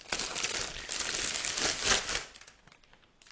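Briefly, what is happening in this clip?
Plastic film wrap being peeled and pulled off a cardboard laptop box, crinkling.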